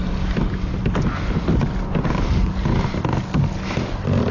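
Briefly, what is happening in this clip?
Sounds of a fishing kayak on the water: lapping water with scattered small clicks and knocks on the hull and gear, over a faint steady low hum.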